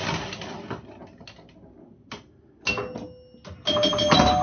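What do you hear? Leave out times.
Bally Old Chicago electromechanical pinball machine in play: chime bells ring out with each score, among rapid clicking and clatter from its relays, score reels, flippers and bumpers. The clatter comes in bursts.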